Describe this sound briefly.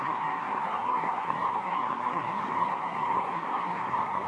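Interior running noise of a JR West 223-5000 series electric multiple unit travelling between stations.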